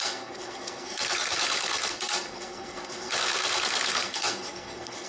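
Stromberg-Carlson XY selector switch stepping under dial pulses: bursts of rapid mechanical clicking about a second long, repeating about every two seconds. The selector is optioned to absorb the digit 9, so each dialed 9 steps it and it drops back without cutting into the bank.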